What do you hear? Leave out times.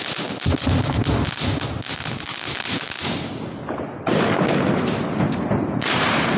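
Fireworks going off.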